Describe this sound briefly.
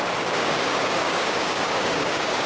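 A small waterfall cascading over rocks: a steady, even rush of falling water.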